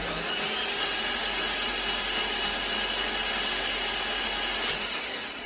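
Starter motor cranking the BMW S50 inline-six with all spark plugs out: a steady, fast whirring spin with a whine that rises as it spins up, then winds down near the end. The engine is cranked plugless to blow pooled oil out of the cylinders so it cannot hydrolock.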